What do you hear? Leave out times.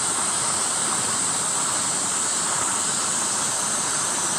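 Dense chorus of summer cicadas: a steady, high-pitched buzzing hiss that never lets up.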